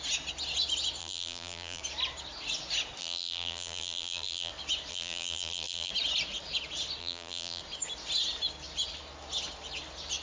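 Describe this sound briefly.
A feeding flock of California quail and small songbirds chattering.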